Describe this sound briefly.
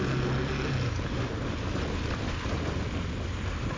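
Motorcycle engine running steadily while being ridden on a rough trail, its low note shifting now and then.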